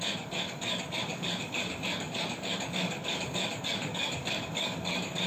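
A steady mechanical hum from a small motor, with a fast, even pulse of about four beats a second.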